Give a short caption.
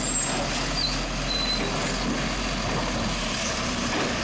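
Peterbilt 320 garbage truck with a Labrie Automizer body, its diesel engine running with a steady low hum, and a few short air hisses and faint squeaks.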